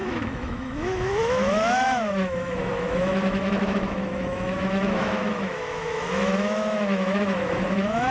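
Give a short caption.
FPV race quadcopter's Racerstar 2205 2300kv brushless motors spinning DAL 5045 three-blade props, heard from the camera on the frame: a buzzing whine that rises and falls with the throttle.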